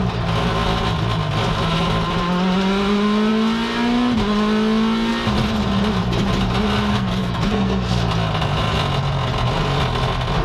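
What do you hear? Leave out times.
Mini John Cooper Works WRC's turbocharged 1.6-litre four-cylinder engine heard from inside the cockpit, revving hard and climbing in pitch through quick upshifts, with the revs falling away a couple of times under braking and downshifts before rising again.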